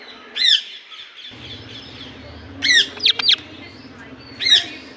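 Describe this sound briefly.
Indian ringneck parakeet calling in quick runs of short, shrill squawks, with a couple of brief pauses.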